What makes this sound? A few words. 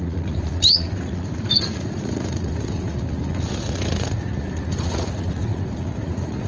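zebra finch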